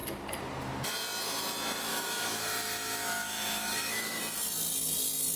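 A few light clicks as a fresh rough abrasive wheel is fitted to the bench buffer, then the buffer running with a steel two-stroke exhaust pipe pressed against its spinning wheels: a steady abrasive rubbing and grinding over the motor hum. The sound changes near four and a half seconds in as the pipe goes to the brass wire wheel.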